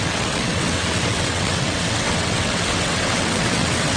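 Muddy floodwater and landslide debris pouring down a hillside: a steady rushing noise.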